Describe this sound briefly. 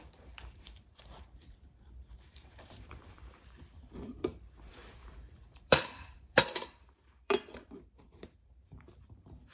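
A metal cocoa tin used as a coin bank being handled: the lid worked off and back on and the coins inside shifting.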